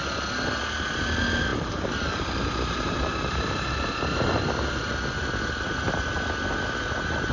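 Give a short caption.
Motorcycle running while being ridden on the road.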